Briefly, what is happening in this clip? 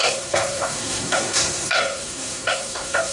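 Onions and garlic sizzling while being stirred in a metal pot, the spoon knocking and clinking against the pot.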